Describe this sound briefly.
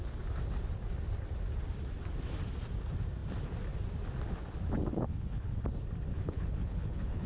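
Wind buffeting the microphone of a body-worn action camera while riding fast down a groomed ski slope, a steady heavy rumble. Now and then the edges scrape briefly on the packed snow.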